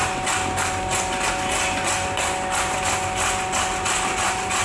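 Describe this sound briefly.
Carrot being grated on a metal box grater: quick, repeated rasping strokes, with two short pauses.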